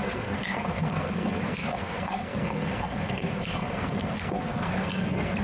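Close-miked chewing of beef curry, with irregular wet mouth clicks and lip smacks.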